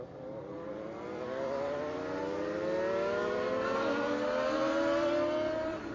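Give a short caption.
Motorcycle engine under way, heard from the rider's seat: the revs climb and drop again and again as it accelerates and shifts gears.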